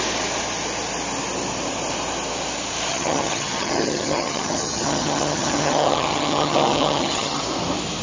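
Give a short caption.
Pressure washer jet spraying onto a zero-turn mower's wheel and deck, rinsing off truck-and-trailer wash.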